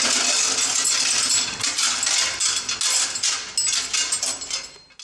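Steel chain and a welded steel-frame mockup clanking and rattling in a drop test: a rapid series of sharp metallic clanks as the frame falls from the crane hook and the chain lands, thinning out until the sound cuts off about four and a half seconds in.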